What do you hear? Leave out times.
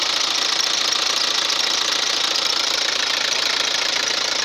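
Alfa Romeo 164's VM 32B turbodiesel engine idling with a steady diesel clatter, heard close up in the open engine bay.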